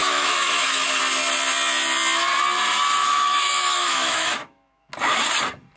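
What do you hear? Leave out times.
DeWalt 20V MAX cordless circular saw spinning up and cutting through a 1-inch-thick board, its pitch sagging and wavering a little as the blade works through the wood.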